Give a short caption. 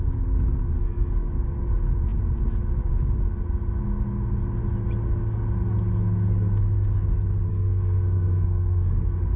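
Cabin sound of a Boeing 737 MAX 8 taxiing after landing: a steady low rumble with a constant engine hum from its CFM LEAP-1B engines.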